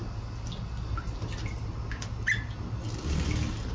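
Water dripping in a budgerigar's cage bath: scattered light drips, with one sharper drop about two and a half seconds in. Near the end comes a brief rustle of feathers as the wet budgie shakes itself, over a steady low hum.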